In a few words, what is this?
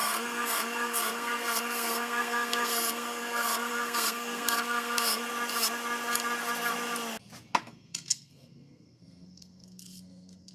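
power tool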